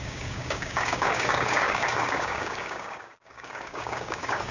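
Audience applauding at the end of a speech, swelling about half a second in. The sound drops out abruptly for a moment near the middle, then the clapping resumes more thinly.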